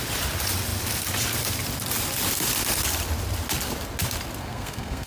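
Dry weeds and brush being cleared by hand: continuous rustling and crackling of dry stems and leaves, with three sharp cracks in the second half.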